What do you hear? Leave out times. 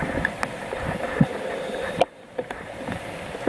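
Irregular sharp ticks and light knocks on a plastic kayak over a soft background of water and light rain.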